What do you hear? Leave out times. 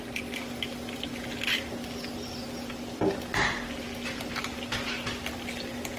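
Eggs cracked one after another against an electric griddle.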